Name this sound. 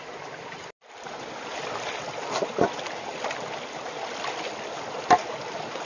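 knife chopping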